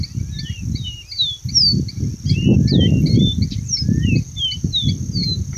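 Caboclinho (copper seedeater) singing: a quick, continuous run of short whistled notes sweeping up and down, over a steady high insect trill.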